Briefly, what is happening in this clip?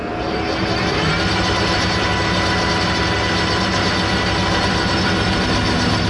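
Metal lathe switched on and running steadily, spinning an end mill in its chuck to mill a slot in a brass bar on a milling attachment.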